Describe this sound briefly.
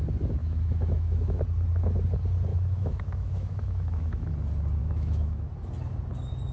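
A vehicle driving slowly, its engine and road rumble heard from inside the cabin.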